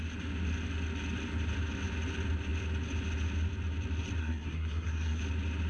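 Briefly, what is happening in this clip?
Car driving steadily at speed on an open road: a constant low rumble of engine, tyre and wind noise, with no sudden sounds.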